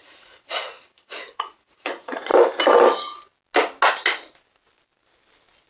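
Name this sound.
egg cracking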